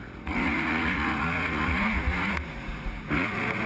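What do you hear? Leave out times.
Motocross bike engine heard on board, revving up hard and dropping back again and again as the rider accelerates, shifts and slows for corners on the dirt track.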